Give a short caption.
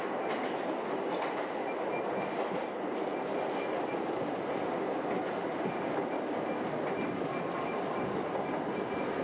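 An R32 New York City subway train running through a tunnel, heard from inside its front car: a steady rumble of wheels on rail with frequent clicks over the rail joints.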